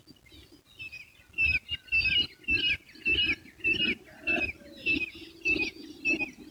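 Black francolin calling: about one and a half seconds in, a rhythmic run of some ten evenly spaced notes starts, roughly one every half second, after a few faint chirps.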